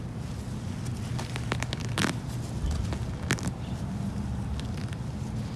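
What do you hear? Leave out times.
Weeds being pulled up by hand: irregular short rips and crackles of stems and roots tearing loose from the soil.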